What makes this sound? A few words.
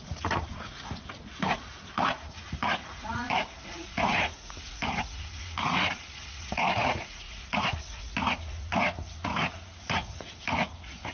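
hose spray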